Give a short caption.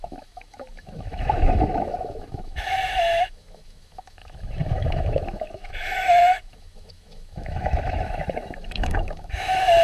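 A swimmer breathing through a snorkel while face-down in the water.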